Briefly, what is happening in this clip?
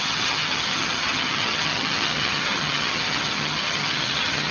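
Steady rushing of white water pouring over low stone river weirs.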